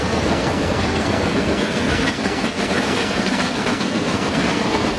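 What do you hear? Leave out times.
Union Pacific freight train's cars rolling past at speed, a loud, steady rumble and clatter of steel wheels on the rails.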